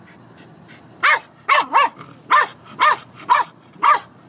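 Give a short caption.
Dog barking at a crab.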